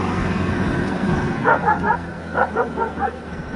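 Mahindra Bolero pickup's engine running steadily as the truck pulls away across a soft field. A dog barks in two quick runs of short, sharp barks in the middle.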